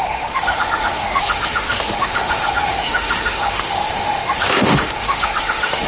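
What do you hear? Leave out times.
A tree trunk cracking under an African elephant bull's push.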